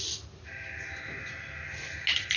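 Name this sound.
spray can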